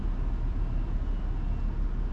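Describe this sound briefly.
Grove mobile crane's diesel engine running steadily as the crane lowers a heavy load, a constant low rumble.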